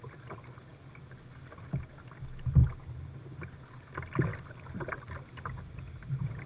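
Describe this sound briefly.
Whitewater kayak paddling: irregular splashes of paddle blades dipping into the river over a steady wash of moving water.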